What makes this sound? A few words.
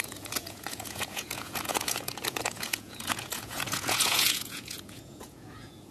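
candy wrapper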